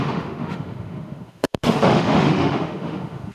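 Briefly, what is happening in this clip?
A string of small coconut bombs (thengai vedi) exploding one after another.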